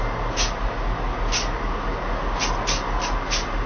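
Aerosol spray paint can hissing in short bursts, about six quick sprays, with several close together in the second half: red paint being dusted on in light coats. A steady low hum runs underneath.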